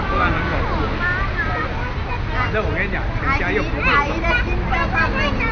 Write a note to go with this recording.
walking on the Road, Traffic Sound, Binaural recordings, Zoom H4n+ Soundman OKM II